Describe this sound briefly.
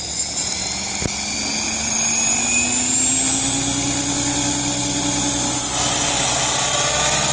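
Electric 700-size RC helicopter spooling up from the ground.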